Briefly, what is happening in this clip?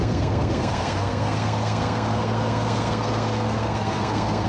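Gasoline engine of a ridden vehicle running steadily under way, with wind and road noise rushing over the microphone.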